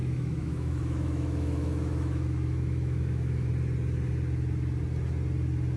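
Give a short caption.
Twin piston engines of an Aero Commander L-26B in cruise flight, heard inside the cockpit as a loud, steady, low drone.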